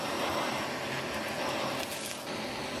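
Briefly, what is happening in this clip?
Handheld gas blowtorch hissing steadily as its flame singes the hairs off a raw pork knuckle's skin.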